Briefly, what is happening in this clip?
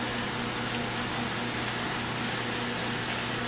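Steady machine hum with an even hiss, like a fan or air conditioner running, unchanging throughout, with a few faint ticks.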